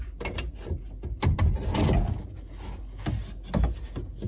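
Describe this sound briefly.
New metal ball-bearing drawer slide being handled and set into place against a wooden RV cabinet side: a series of metal clicks and knocks.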